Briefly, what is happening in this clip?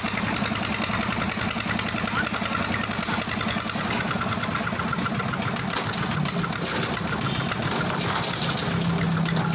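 Petter-type stationary diesel engine running steadily as it drives a construction material hoist, winching a steel bucket of bricks up the mast and down again.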